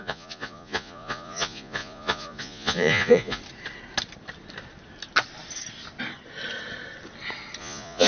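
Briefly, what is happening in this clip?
People talking in Nepali over a meal, with several louder bursts of voice and scattered small clicks and knocks between the words.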